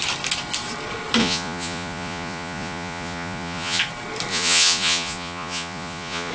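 Scattered sharp clicks and crackles of surgical instruments and dressing material being handled, with the loudest cluster about four and a half seconds in, over a faint steady electrical hum.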